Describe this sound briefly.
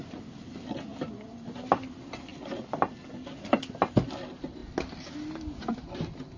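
Irregular light taps and clicks with a few sharper knocks, unevenly spaced.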